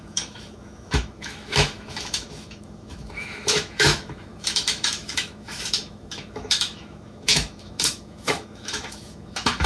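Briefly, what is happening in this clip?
AR-15 rifle parts being handled and fitted back together by hand: irregular sharp metallic clicks, snaps and knocks.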